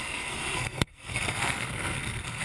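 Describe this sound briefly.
A jump plane's engine and propeller wash at the open door, buffeting the microphone in uneven gusts with sudden dropouts.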